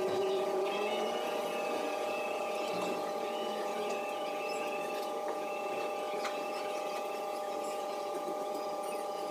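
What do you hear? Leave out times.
Fast-forwarded background sound: a faint steady electrical hum made of several even tones.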